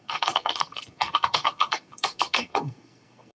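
Typing on a computer keyboard: a quick run of keystrokes lasting about two and a half seconds, then stopping, with a couple of faint clicks near the end.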